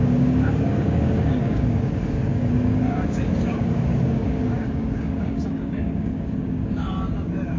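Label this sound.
bus engine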